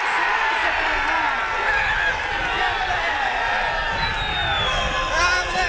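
Crowd of spectators shouting and cheering just after a goal, many voices overlapping at a steady level.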